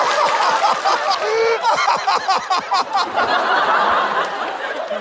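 Studio audience laughing. The laughter is loudest in a run of quick pulses about two seconds in, then dies down toward the end.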